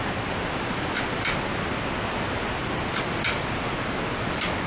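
A lamp's pull-chain switch being worked four times, each operation giving a pair of sharp clicks about a third of a second apart, as the lamp is switched on and off to test the new wiring. A steady hiss lies under the clicks.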